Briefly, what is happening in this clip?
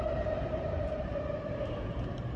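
Taipei Metro C341 train heard from inside the car, its traction motors whining as it brakes into a station.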